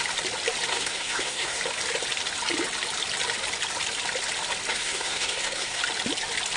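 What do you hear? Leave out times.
Small woodland creek spilling over a low drop: a steady trickling splash with scattered short gurgles.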